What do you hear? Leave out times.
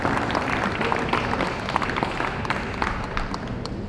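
Audience applauding.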